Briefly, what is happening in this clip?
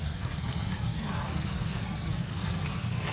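Steady high-pitched drone of insects, with a constant low rumble underneath and a few faint ticks and rustles.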